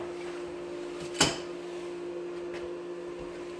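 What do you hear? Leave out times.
Steady machine hum.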